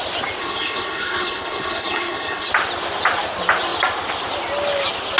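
Five sharp knocks spaced about half a second apart, then one much louder crack near the end, over a faint outdoor background.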